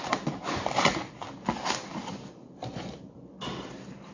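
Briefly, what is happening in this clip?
Cardboard box blanks being handled and folded by hand.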